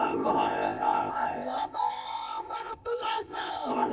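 Call-and-response political slogan chanting: a crowd of men shouts back in unison, then one man gives a long, drawn-out shouted call, and the crowd starts answering again at the very end.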